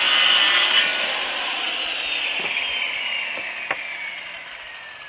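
Corded circular saw finishing a cut through a treated 2x4, then the blade winding down after the trigger is released: a long whine that falls slowly in pitch and fades. A couple of light wooden knocks come partway through as the board is handled.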